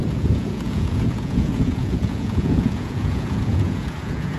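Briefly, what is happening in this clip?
Thunder.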